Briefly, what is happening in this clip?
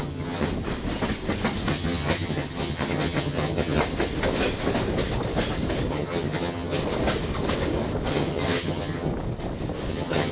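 Mumbai suburban electric local train running along the track, heard from its open doorway: a steady rumble of wheels on rail with frequent rapid clicks over the rail joints and a thin high wheel squeal that comes and goes.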